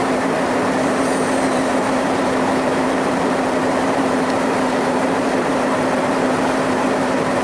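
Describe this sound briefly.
Diesel locomotive's engine running steadily at idle: a constant drone with a strong steady hum underneath.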